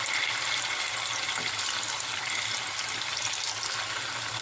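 Pumpkin fritters frying in hot oil in a pan: a steady sizzling hiss with many small crackling pops.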